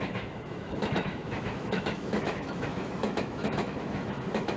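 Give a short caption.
Seibu 20000 series electric commuter train running past, wheels clattering over rail joints.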